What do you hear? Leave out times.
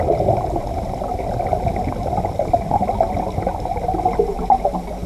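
Water heard underwater through a camera's waterproof housing: a steady muffled wash.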